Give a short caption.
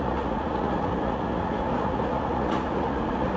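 Interior running sound of a JR East E501 series electric train at speed, heard inside a motor car: steady rumble of wheels on rail with a held whine from the Siemens VVVF-driven traction motors, and a few clicks from the track.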